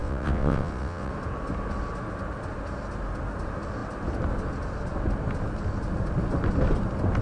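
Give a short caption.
Road and tyre rumble of a moving car heard from inside the cabin through a windshield dashcam's microphone, with scattered knocks from bumps in the road.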